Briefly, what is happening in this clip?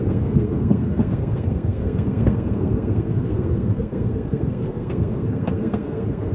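Passenger coaches of a Thai ordinary (third-class) train rolling along the track: a steady low rumble of wheels on rail, with scattered clicks as the wheels cross rail joints.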